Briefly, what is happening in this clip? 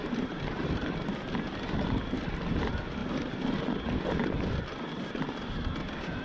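Electric mountain bike ridden over a rough, stony dirt singletrack: tyres crunching on dirt and rock, with frequent small clicks and rattles from the bike and an uneven low rumble of wind on the microphone.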